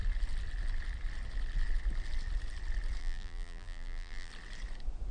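Boat under way: a steady high whine from the motor that cuts out about four and a half seconds in, over low wind rumble on the microphone.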